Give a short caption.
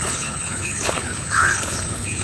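Crows cawing over and over in runs of two to five caws, with short pauses between runs, over a steady low background.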